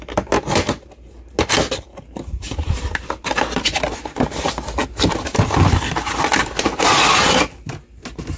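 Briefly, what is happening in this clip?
Packaging of a diecast car multipack being cut and torn open: scattered clicks, knocks and crinkles.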